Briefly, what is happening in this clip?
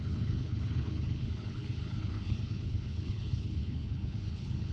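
Diesel freight locomotives rumbling steadily.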